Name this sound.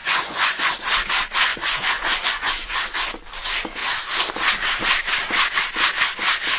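brush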